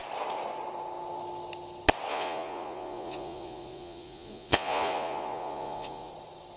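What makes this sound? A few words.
pistol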